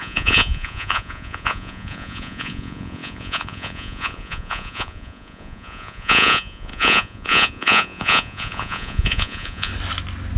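Teeth of a small hand saw rasped in short back-and-forth strokes across the end of a wooden branch, trimming off ragged fibres. A quick run of strokes at the start, fainter strokes after it, then a louder run of about six strokes some six and a half seconds in.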